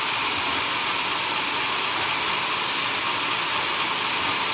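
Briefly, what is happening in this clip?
Large band sawmill ripping a log lengthwise: a steady, loud hiss and rasp of the blade through the wood.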